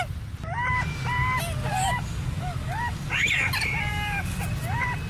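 Golden snub-nosed monkeys calling: a run of short, high, squeaky calls, about two a second, over a steady low rumble.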